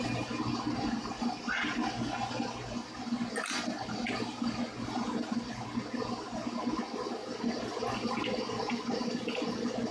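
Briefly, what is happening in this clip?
Cloth polishing rag rubbing over a solid-body electric guitar's finish, a faint steady swishing.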